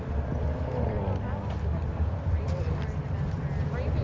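C7 Corvette's V8 running with a low, steady exhaust rumble through its quad centre pipes as the car rolls slowly away, with no sharp revving.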